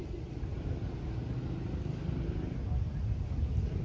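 Outdoor ambience: a low, uneven rumble with faint distant voices.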